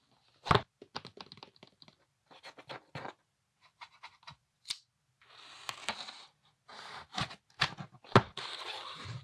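A cardboard shipping box being handled and unsealed: a sharp knock near the start and scattered clicks and scratches, then clear packing tape peeled off the box in several rasping pulls lasting up to about a second each.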